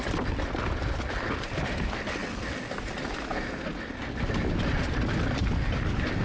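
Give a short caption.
Mountain bike riding fast down a rough dirt and rock trail: tyre noise over dirt and leaf litter, constant rattling and knocking from the bike over bumps, and a deep rumble of wind buffeting the microphone.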